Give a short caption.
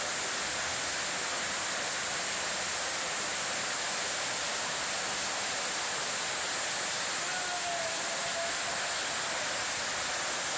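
Heavy storm rain pouring down, a loud, steady, dense hiss.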